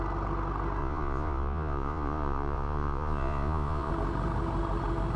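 BMW M8 Competition's twin-turbo 4.4-litre V8 idling steadily.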